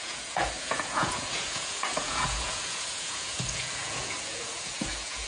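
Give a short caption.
Buñuelos deep-frying in a pan of hot oil: a steady sizzle, with scattered taps and clicks of a wooden spoon turning them in the pan.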